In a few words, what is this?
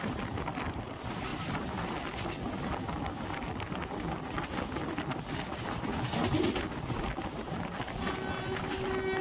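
train horn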